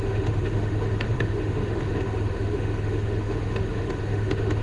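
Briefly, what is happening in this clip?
Boat engine running steadily with a low hum throughout.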